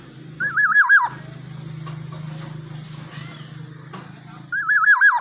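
Black-naped oriole giving two loud, fluty whistled calls about four seconds apart. Each is a quick wavering phrase ending in a downward slide. A steady low hum runs underneath.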